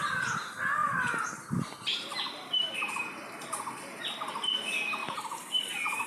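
Several birds calling at once: swooping calls at first, then repeated bursts of short notes and brief higher whistled notes.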